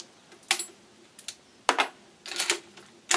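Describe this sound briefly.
A single shot from an 1898 Krag bolt-action rifle in .30-40 Krag.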